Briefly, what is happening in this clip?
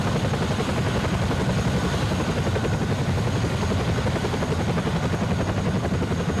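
AH-64D Apache helicopter running on the ground. First comes a steady turbine whine with high whistling tones.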